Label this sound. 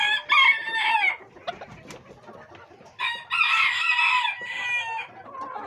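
chicken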